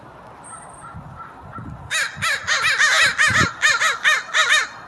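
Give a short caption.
American crows cawing in harsh single caws, one after another.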